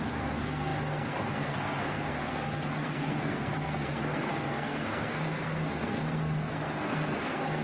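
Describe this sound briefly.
JR Central KiHa 85 diesel railcar pulling out of a station: its Cummins diesel engines running under load as the cars roll past.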